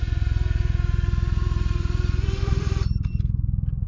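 10-inch quadcopter's Axisflying AZ3115 brushless motors and propellers running on the ground after landing, a steady whine over a low pulsing rumble. About three seconds in the whine cuts off, and the low rumble fades away.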